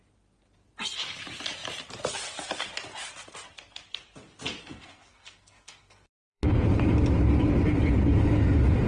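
Rustling and sharp clicking as a dog moves out of a blanket and across a wooden floor, fading out. After a short silence, steady low road rumble inside a moving car's cabin.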